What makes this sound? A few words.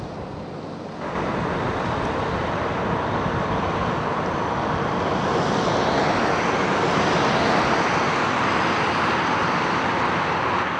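vehicle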